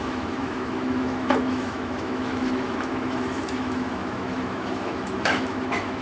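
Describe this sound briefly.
A pappadam deep-frying in hot coconut oil in an aluminium kadai, with a steady sizzle.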